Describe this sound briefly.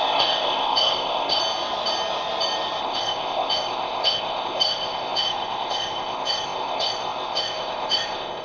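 HO-scale model freight train rolling past on its track: wheels running on the rails with a steady rhythmic clicking and a high-pitched hum from the running gear.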